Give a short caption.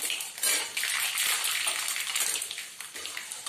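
Mustard seeds and curry leaves sizzling and spluttering in hot oil in a kadhai, a steady hiss full of sharp crackles and pops.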